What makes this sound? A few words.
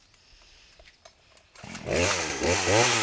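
chainsaw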